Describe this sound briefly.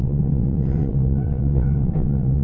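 KiHa 20-series diesel railcar running, heard from inside the car: a low rumble with irregular clicks and clatter from the wheels and rails.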